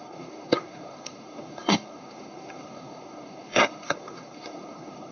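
A knife tapping against a spice jar of onion powder: four sharp knocks, irregularly spaced, the last two close together. A faint steady hum sits underneath.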